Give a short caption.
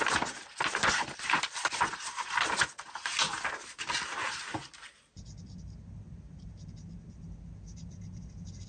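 Toy packaging being handled and opened by hand.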